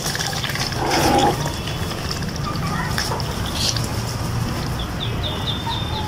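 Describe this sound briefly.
Mixed flock of young chickens and ducks in a pen calling softly: scattered short clucks and peeps.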